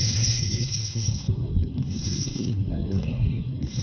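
Spinning reel being cranked to retrieve a lure, its gears giving a high whir. The whir runs steadily for about a second and a half, then comes in short stop-start spurts as the cranking pauses and resumes.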